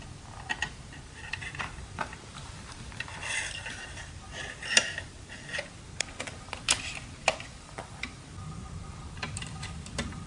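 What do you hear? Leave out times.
Light clicks, taps and knocks of pressed-steel Tonka toy parts being handled and fitted together on a tabletop.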